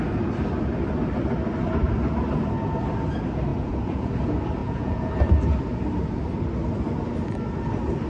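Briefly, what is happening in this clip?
Inside a C151 metro train car running between stations: a steady rumble of wheels on rail with a faint steady hum and a few louder knocks along the way.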